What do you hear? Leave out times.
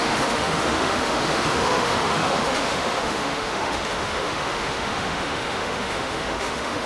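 Steady rain falling on a city street.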